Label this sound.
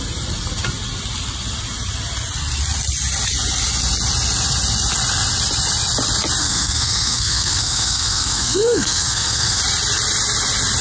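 frying bacon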